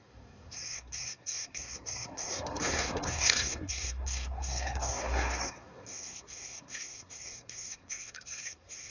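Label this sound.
spray can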